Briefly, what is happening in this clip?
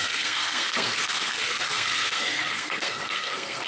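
Sliced onions, green chillies and ginger-garlic paste sizzling in hot oil in a nonstick kadai as they are stirred with a spatula.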